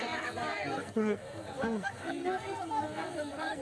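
People talking at once: overlapping chatter of a group, several voices over one another.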